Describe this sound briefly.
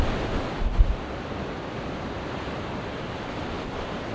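Surf breaking and wind blowing over open sea.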